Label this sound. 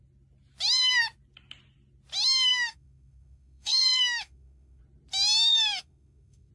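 cat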